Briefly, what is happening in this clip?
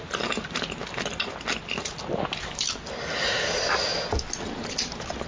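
People eating with their hands: close-up chewing, lip smacks, and small clicks of food and fingers on plates.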